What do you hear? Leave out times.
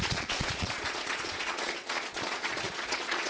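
Audience applauding: many people clapping steadily together.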